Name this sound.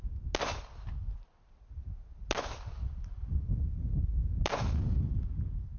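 gunshot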